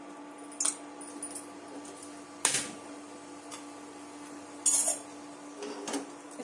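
Small pan of dried red chillies being roasted and shaken on a gas burner: metal clinks and knocks of the pan against the burner grate, with the chillies rattling in it, a few sharp knocks and then a busier run of clinks near the end. A steady low hum runs underneath.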